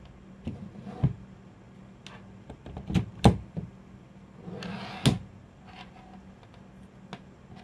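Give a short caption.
Small objects handled on a wooden tabletop: scattered clicks, taps and rustles as a USB charging cable and a small cardboard box are picked up and set down, with a few sharper knocks. A faint steady hum underneath.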